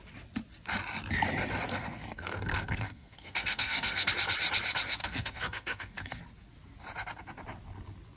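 Black Sharpie felt-tip marker scribbling on paper in quick back-and-forth strokes, colouring an eye in solid. It is faint, with the busiest scribbling in the middle and short pauses between bursts.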